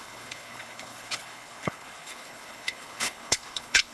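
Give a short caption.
Scattered sharp metallic clicks and clinks of small parts and tools being handled while the exhaust is refitted to a lawnmower engine.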